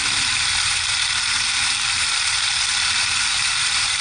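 3D-printed magnet pulse motor running steadily at high speed: a continuous hiss with several faint steady whines over a low hum.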